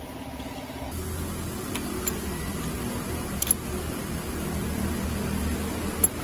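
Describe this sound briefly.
A steady low mechanical hum.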